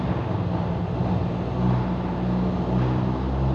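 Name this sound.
car engine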